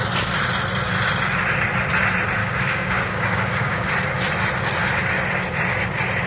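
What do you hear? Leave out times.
Steady low engine drone of farm machinery running without a break, under a rushing hiss and scattered light crackles.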